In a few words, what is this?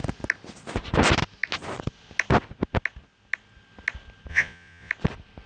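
phone keyboard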